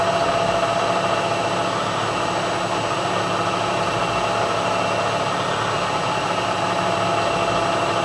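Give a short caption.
Milling machine spindle running steadily through a CNC spot-drilling cycle in aluminium plate, a steady mechanical hum with a higher whine that comes and goes several times as the machine moves from hole to hole.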